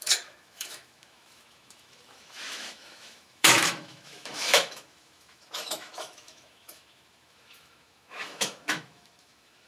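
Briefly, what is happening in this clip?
Scattered clinks and knocks of metal parts and tools as a mini bike's carburetor and throttle linkage are handled on the engine: about a dozen short, sharp sounds with quiet gaps between them.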